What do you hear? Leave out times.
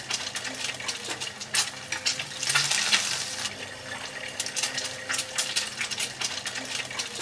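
An egg frying in hot oil in a frying pan: steady sizzling with dense crackling spatter, swelling louder a few times.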